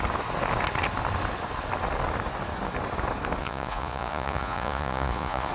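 Road traffic rumbling past, with wind buffeting the microphone and a few short knocks.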